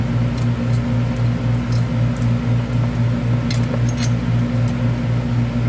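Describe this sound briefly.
Steady low hum of a mechanical fan with a slight even pulse. A few light metallic clicks come and go, from the 14 mm bolts being started by hand.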